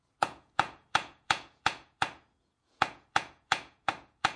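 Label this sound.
hammer on anvil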